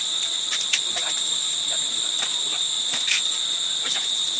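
Steady, unbroken high-pitched insect drone, like crickets or cicadas, with a few faint clicks and knocks scattered through it.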